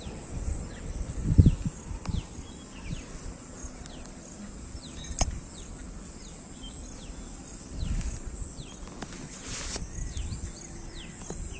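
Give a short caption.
Rural outdoor ambience: birds chirping in many short, quick, downward-sliding high notes, scattered throughout over a steady high hiss.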